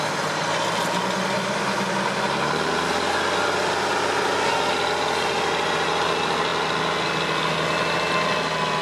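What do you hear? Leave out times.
Massey Ferguson 1200's Perkins six-cylinder diesel running steadily under load while pulling a four-furrow plough.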